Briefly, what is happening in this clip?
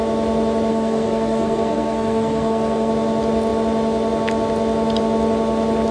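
A steady hum made of several held pitches, with a few faint clicks.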